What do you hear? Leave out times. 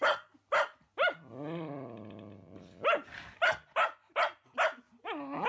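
Cocker spaniel puppy barking and howling: short sharp barks in small clusters alternate with long wavering howls that rise and fall in pitch.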